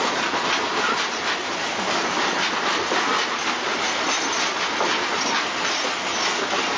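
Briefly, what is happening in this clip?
CSX open-top rock cars of a freight train rolling past over a grade crossing: a steady, continuous rumble and clatter of steel wheels on the rail joints.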